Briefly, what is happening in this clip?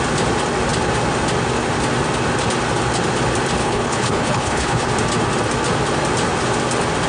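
Composite Easton Hype Fire bat rolled back and forth by hand between the rollers of a bat-rolling press during a heat-roll break-in. It makes a steady low rubbing with frequent faint, irregular clicks.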